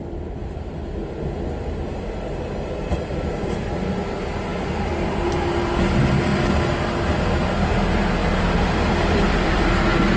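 Engines of a KiHa 40 series diesel railcar train running, a steady low rumble with a faint hum that grows gradually louder after half a second of silence.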